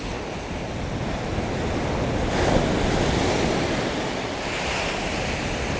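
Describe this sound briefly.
Ocean surf breaking on a sandy beach, a steady wash that swells louder several times as waves come in, with wind rumbling on the microphone.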